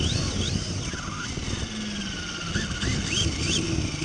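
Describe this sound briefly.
Large-scale RC truck driving, heard from a camera mounted on its chassis: the motor's pitch rises and falls again and again with the throttle over a steady rough rumble from the running gear.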